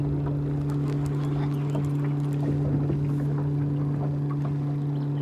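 A boat motor running with a steady low hum, under scattered small clicks and splashes as a hooked catfish is reeled in on a rod and reel.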